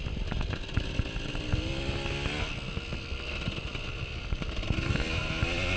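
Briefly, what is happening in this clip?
Dirt bike engine recorded on board, revving up and down as the rider rides the course.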